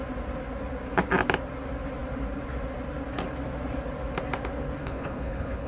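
Honeybee colony buzzing steadily around its exposed combs. A quick cluster of sharp knocks comes about a second in, and a few lighter clicks follow later, as the hat and hive box are handled.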